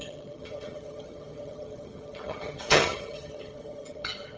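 The hinged lid of an electric grill swung shut about three seconds in: a short rising swish ending in one loud clack. A steady hum and a few light ticks run underneath.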